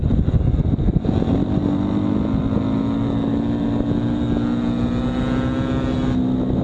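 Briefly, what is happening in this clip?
Motorcycle engine running hard at speed, its pitch climbing as it accelerates and dropping as it slows, with heavy wind noise on the microphone.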